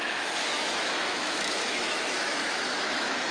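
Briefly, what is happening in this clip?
A pack of small-engine minibikes racing together, their engines running loud and steady, with the odd brief rise and fall in pitch as a bike passes or revs.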